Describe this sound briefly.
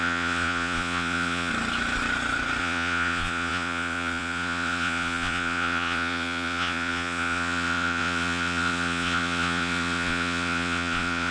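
Allis-Chalmers HB-112 garden tractor's engine running steadily while it drives a 48-inch Sweepster rotary broom sweeping snow, with a steady high whine over the engine note.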